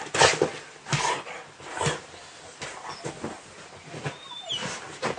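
A labradoodle digging and nosing into his bed's blankets and cushions: irregular bursts of rustling and scratching fabric, with a brief high whine about four and a half seconds in.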